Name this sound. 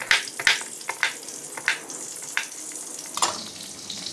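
frying oil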